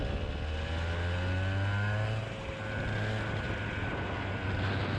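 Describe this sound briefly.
A motor vehicle's engine running under way, its pitch rising, dropping back and rising again several times as it accelerates through the gears, over steady road and engine noise.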